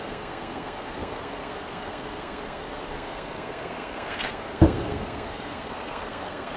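A distant aerial fireworks shell bursting: one boom about four and a half seconds in, with a rumbling echo trailing off over about a second. A steady high insect trill runs underneath.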